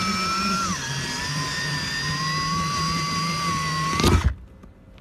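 Cordless drill running under load, boring out a hole in an RV roof. The motor's whine drops in pitch about half a second in as the bit bites and then holds steady. It rises briefly and stops with a short clatter about four seconds in.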